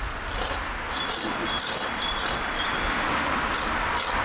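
Lime zest being grated on a metal box grater: a run of short, high, rasping scrapes at an uneven pace, a few strokes a second.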